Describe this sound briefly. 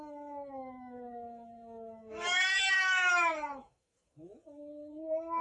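Domestic cat caterwauling.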